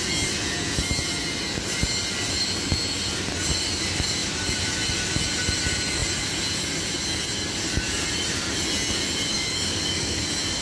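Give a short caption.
Electric arc welding on steel plate.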